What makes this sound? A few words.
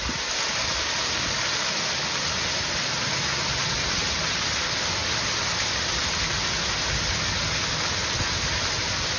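noise, insects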